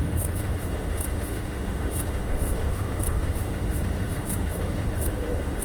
Colchester, Colchester, Essex, UK - Crickets in the Bushes
Sounds of crickets, cars, this was made on route to a site of interest I wanted to record.